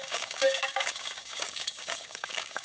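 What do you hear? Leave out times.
Crabs and snails dropping and clattering into an aluminium bowl, a quick run of clicks and clinks against the metal.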